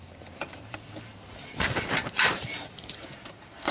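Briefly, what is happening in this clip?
Hand screwdriver backing out small sheet metal screws and working a throttle-linkage ball-socket mount loose: scattered small metal clicks, scrapes and rattles.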